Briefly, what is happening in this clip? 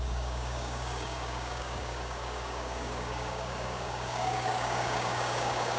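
BMW N55B30A 3.0-litre turbocharged inline-six petrol engine running steadily.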